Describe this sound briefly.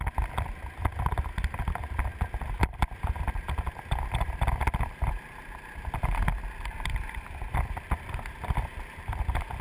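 Go-kart engine running at speed, heard from on board, its note rising and falling as the kart goes through the corners, with wind buffeting the microphone.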